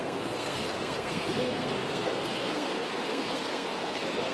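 Ocean water washing and splashing against shoreline rocks, a steady rush of surf.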